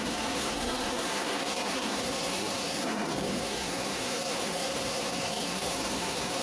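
Powerworks 1700 PSI electric pressure washer running with the trigger held: a steady electric motor-and-pump whine under the hiss of the water jet spraying the house siding. The spray's hiss swells briefly about three seconds in.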